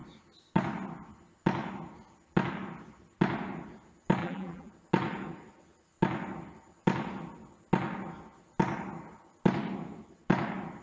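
A tennis ball bounced on an indoor court floor from one hand to the other in a V bounce, about once a second: some fourteen even bounces, each with a long echo in the hall.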